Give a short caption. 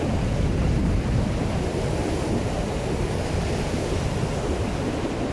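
Surf breaking and washing up a sandy beach, with wind buffeting the microphone in a steady rumble.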